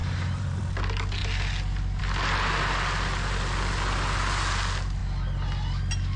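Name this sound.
gravel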